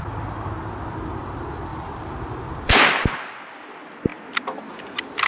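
A single shot from a bolt-action Ruger American Ranch rifle in .350 Legend firing 145-grain full metal jacket, a sharp report about two and a half seconds in that rings out and fades over about a second. After the shot come several short sharp clicks as the bolt is worked.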